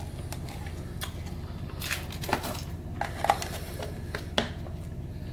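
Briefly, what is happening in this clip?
Candy wrappers crinkling and a candy tube being handled.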